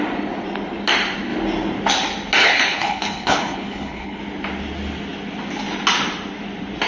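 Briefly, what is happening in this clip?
Metal clamps on the lid of a wooden butter-churning barrel being knocked and latched shut: about seven sharp metallic knocks at uneven intervals, some ringing briefly.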